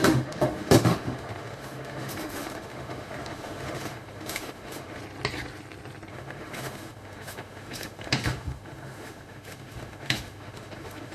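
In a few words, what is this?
spatula stirring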